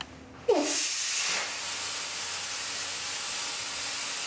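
Air rushing out of an inflatable culvert plug through its valve, a steady loud hiss that starts suddenly under a second in with a short falling squeal, as the spring-loaded valve insert being screwed in pushes the poppet open and the plug deflates.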